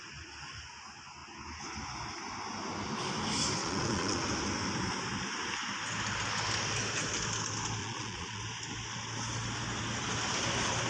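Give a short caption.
Diesel coach buses driving past one after another, engine and tyre noise swelling as each draws near and easing as it goes by.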